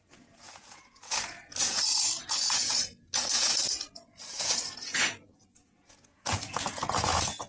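Jelly crystal powder poured from a foil-lined pouch into a stainless-steel bowl, the granules hissing onto the steel and the pouch crinkling, in several short bursts with a pause near the end.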